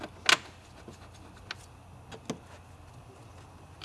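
Tools and parts being handled in a car's engine bay while the battery tray is refitted: a few sharp clicks and knocks, the two loudest in the first half-second and fainter ones after.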